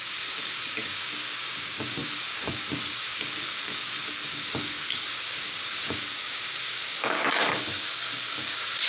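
Steady hiss of compressed air escaping from a pressurised pneumatic rack-and-pinion actuator, with small metallic clicks of a wrench and hex key on its stop bolts. A couple of brief louder spurts come just before a loud blast of air near the end, as the air hose is pulled off its quick coupler and the actuator vents.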